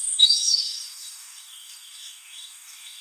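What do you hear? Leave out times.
Several songbirds singing over one another.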